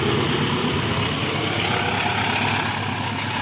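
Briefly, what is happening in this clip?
Diesel locomotive passing close by.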